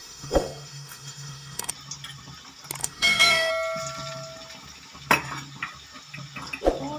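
Steel spoon stirring frying prawns in an aluminium kadai, with several sharp knocks and scrapes against the pan. About three seconds in, a single bell-like ding rings out and fades over about a second and a half, the loudest sound here.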